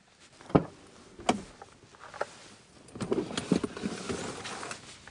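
A Chevrolet Silverado pickup's rear cab door unlatched and opened, with two sharp clunks under a second apart, followed by a couple of seconds of rustling and knocking as gear is pulled out from among the jackets inside.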